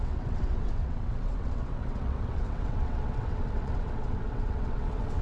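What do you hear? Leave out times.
Steady ride noise of an Irizar IE-TRAM bus under way, heard from inside the cabin: a continuous low rumble of tyres and road with a steady hum of several tones from the drivetrain.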